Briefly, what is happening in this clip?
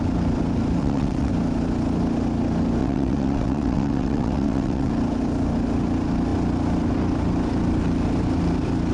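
A marsh boat's small engine running steadily at speed while the boat is under way.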